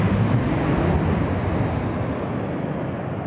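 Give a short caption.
Jet engines of a B-1B Lancer bomber on landing approach.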